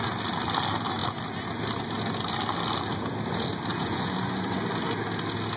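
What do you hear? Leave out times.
A lifted square-body pickup truck's engine idling steadily with a low, even hum.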